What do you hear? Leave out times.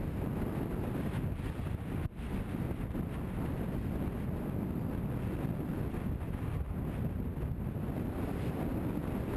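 Loud, steady wind buffeting the microphone of a skier's camera at speed on a fast downhill run, with the hiss of skis on snow mixed in.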